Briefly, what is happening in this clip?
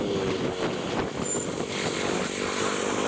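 Suzuki Gixxer SF250's single-cylinder engine running under way, its note rising and falling several times with throttle and gear changes, over a steady rush of wind and road noise.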